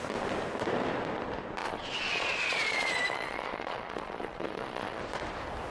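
Fireworks display going off: a run of sharp bangs and crackles from bursting shells, with a whistling shell falling in pitch about two and a half seconds in.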